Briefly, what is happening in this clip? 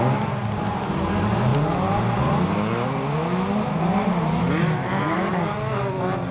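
Several dirt-track racing cars at full throttle, their engines revving up and dropping back again and again as they shift gear, the overlapping engine notes rising and falling.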